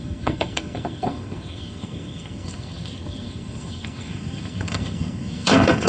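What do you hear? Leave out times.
Screwdriver tip working plastic push-pin retainers out of an engine-bay trim panel: a few light plastic clicks.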